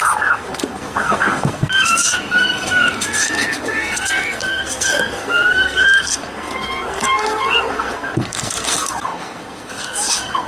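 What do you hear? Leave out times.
Birds chirping, with many short repeated calls and some falling ones, and scattered sharp knocks and clicks.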